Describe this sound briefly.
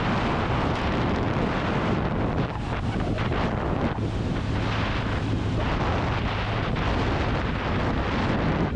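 Wind rushing and buffeting over the camera microphone on a moving motorcycle, with the bike's engine running steadily underneath.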